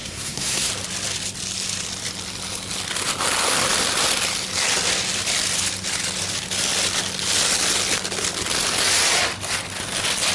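Sheet of baking parchment crinkling and rustling as it is gathered up around a pile of pecans, hazelnuts and pistachios, loudest near the end as the nuts are tipped off the paper into a bowl of caramel.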